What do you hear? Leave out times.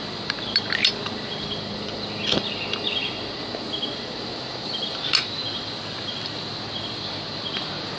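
Steady chirring of insects, crickets or similar, with a handful of sharp clicks and taps from handling the camera.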